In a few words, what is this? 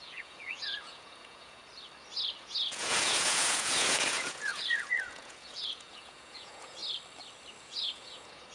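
bird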